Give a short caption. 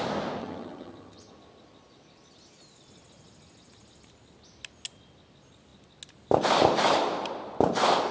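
Uberti Walker .44 cap-and-ball revolver firing one shot.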